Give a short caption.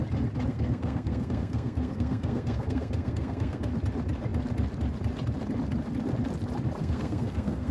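Jaw crusher running and crushing stone between its corrugated jaws: a steady, heavy machine drone with dense, continuous cracking and crunching of rock.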